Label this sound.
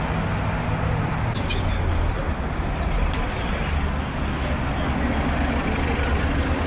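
traffic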